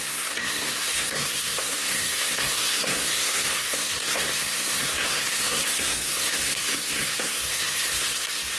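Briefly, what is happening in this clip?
Diced celeriac and yellow pepper sizzling in olive oil in a stainless steel pan while being stirred with a wooden spoon, with small scrapes and knocks of the spoon and vegetables against the pan.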